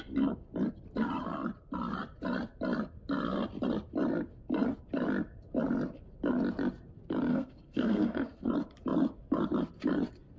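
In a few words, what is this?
babirusa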